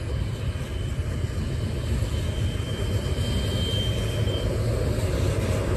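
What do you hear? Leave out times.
Freight train rolling past on the rails: a steady rumble and clatter of tank cars and covered hoppers going by.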